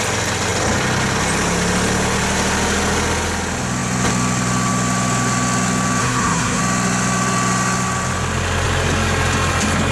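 Kubota compact tractor's diesel engine running steadily, its tone shifting a little about three and a half seconds in and again about seven and a half seconds in.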